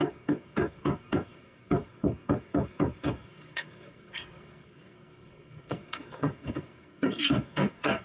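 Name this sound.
knocking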